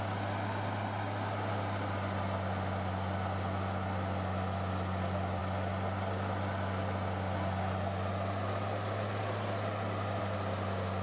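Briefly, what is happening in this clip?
John Deere 7700 tractor's six-cylinder diesel engine running steadily under load, pulling a rotary harrow, heard from the cab.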